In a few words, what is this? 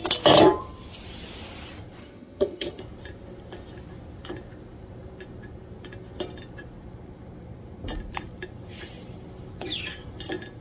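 drink can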